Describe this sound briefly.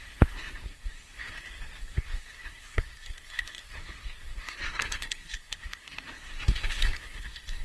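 Mountain bike running over a rough dirt trail.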